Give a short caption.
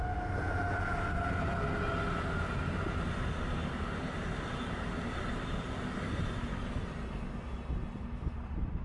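Via Rail Siemens SCV-42 Charger diesel-electric locomotive, with its Cummins QSK95 engine, pulling a passenger train past at speed: a steady low rumble and rush of the passing train.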